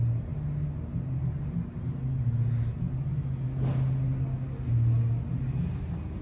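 Low hum and rumble inside a Schindler high-rise elevator car travelling upward, swelling and easing, with a couple of faint clicks.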